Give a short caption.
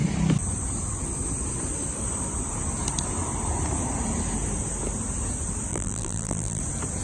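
Road traffic heard from the sidewalk: cars running along the street in a steady rumble.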